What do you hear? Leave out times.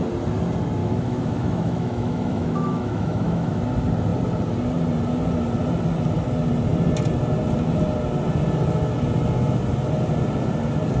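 Self-propelled feed mixer wagon's diesel engine running under load as its front milling cutter drum loads feed, the engine note wavering up and down.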